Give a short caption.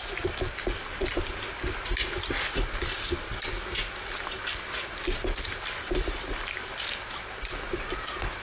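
Hands mixing rice with vegetable curries and fried vegetables on steel plates, and chewing, close to the mic: wet squelching, smacks and clicks.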